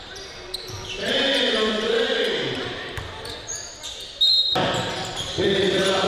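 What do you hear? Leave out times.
Live basketball game sound in a gym: a basketball dribbling and bouncing on the hardwood floor among indistinct shouts and chatter from players and the crowd, echoing in the hall.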